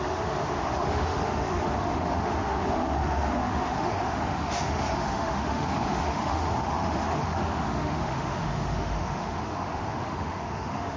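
Tyre and road noise of passing traffic, among it a Tesla Model X accelerating away, swelling about two and a half seconds in and then slowly fading.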